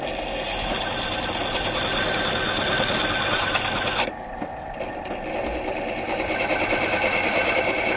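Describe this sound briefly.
Electric drill spinning an engine valve while a flat file is pressed against the valve's seating face to recut it.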